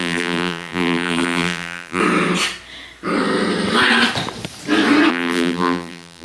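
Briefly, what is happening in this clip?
Small dog growling in play.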